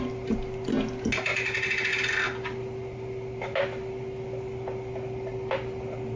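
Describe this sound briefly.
Spatula stirring a thick tomato and ground-turkey mixture in an Instant Pot's stainless steel inner pot.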